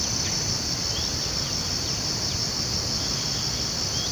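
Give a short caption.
A steady, high, even insect chorus, with a brighter buzzing tone swelling over it a few times.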